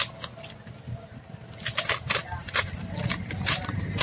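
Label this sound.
laptop keyboard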